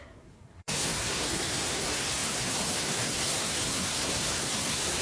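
Steady, even hiss like static that cuts in abruptly about half a second in and holds at one level, the recording's own noise. Just before it, a brief pitched sound at the very start.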